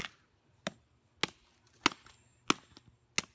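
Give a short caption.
Wooden-handled hammer striking an iPod lying on dirt and grass, smashing it to pieces.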